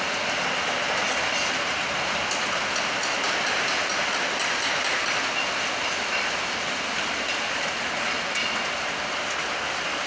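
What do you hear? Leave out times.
Railway wheels clicking over rail joints and points as an unpowered EF65 electric locomotive is hauled slowly away, over a steady rushing background.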